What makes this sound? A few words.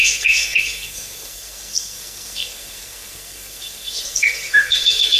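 bird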